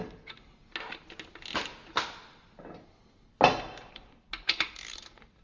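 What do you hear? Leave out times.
Hand ratchet wrench worked back and forth in a run of about nine strokes, its pawl clicking rapidly on each return swing so that each stroke rises and falls in pitch.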